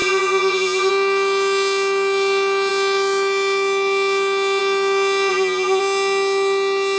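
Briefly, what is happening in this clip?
Federal STL-10 eight-port, 10-horsepower outdoor warning siren sounding a steady alert on its monthly test, holding one unchanging pitch with strong overtones at an even volume.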